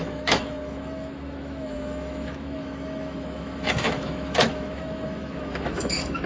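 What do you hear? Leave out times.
Caterpillar mini excavator's diesel engine running under hydraulic load with a steady hum, with a few sharp metal knocks as the boom and blade move.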